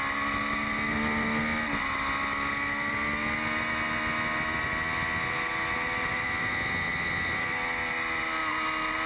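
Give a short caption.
Triumph Daytona 675's three-cylinder engine running hard on track, heard from an onboard camera with wind noise on the microphone.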